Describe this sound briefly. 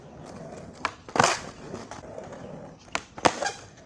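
Skateboard doing flatground tricks on stone paving.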